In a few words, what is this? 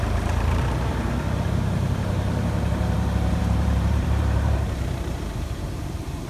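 tractor engine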